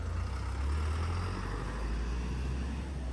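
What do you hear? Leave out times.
Road traffic: a heavy vehicle's engine running close by, steady and low.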